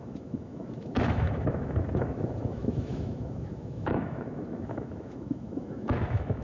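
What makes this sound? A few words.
fireworks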